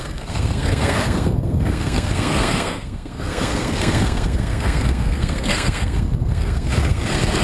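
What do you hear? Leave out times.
Wind rushing over a ski camera's microphone during a downhill run, mixed with skis sliding and scraping on groomed, hard-packed snow.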